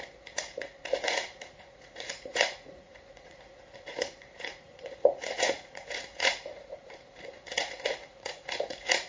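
Plastic layers of a 4x4x6 cuboid twisty puzzle being turned by hand: irregular clusters of quick clicks and clacks as the turns slot into place, with a short pause about two and a half seconds in.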